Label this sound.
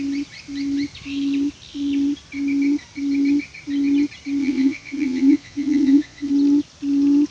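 quail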